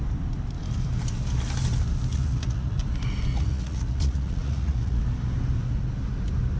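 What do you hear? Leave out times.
Duramax L5P 6.6-litre turbodiesel V8 of a 2019 Chevrolet pickup running at low speed, a steady low rumble heard from inside the cab, with a few faint light clicks over it.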